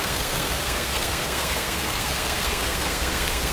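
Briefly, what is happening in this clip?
Light rain falling, a faint steady hiss with no separate drops standing out.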